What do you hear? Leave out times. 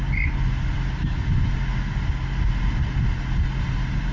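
ScotRail Class 158 diesel multiple unit idling at a station platform, a steady low engine hum.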